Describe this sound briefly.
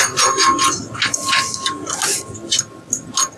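Scattered, irregular light metallic clicks and taps as bolts and hardware are handled and fitted on a steel conveyor crossbeam and frame. The sound is faint throughout.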